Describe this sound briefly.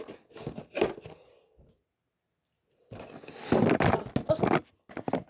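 Cardboard Lego set box being torn open at its punch tabs.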